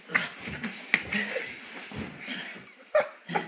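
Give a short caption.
Two men wrestling on a carpeted floor: heavy strained breathing and grunts, with irregular scuffs and rustles of bodies and clothing against the carpet.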